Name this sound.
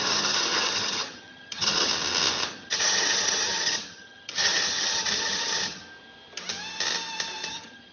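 grinder, welder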